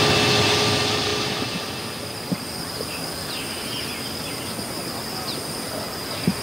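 Jet engine noise from an Airbus A321neo taxiing on the runway, fading out within the first two seconds. Then only quiet outdoor ambience is left: a steady high insect buzz, scattered faint bird chirps and a couple of faint ticks.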